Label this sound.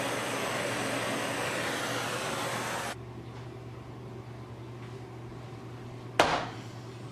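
blowtorch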